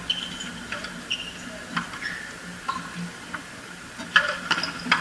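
Frontenis rally: the small rubber ball cracking off rackets, the front wall and the floor as sharp knocks, spaced about a second apart at first and coming faster and louder near the end.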